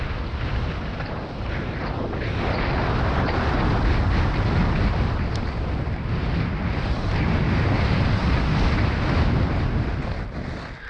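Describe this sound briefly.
Wind rushing over the camera microphone mixed with a snowboard sliding and carving through powder snow on a fast descent, the rush rising and falling.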